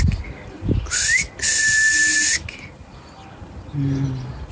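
A person whistling to call a dog: a quick upward swoop that levels off into one held, breathy note for about a second. It is preceded by a low thump at the very start.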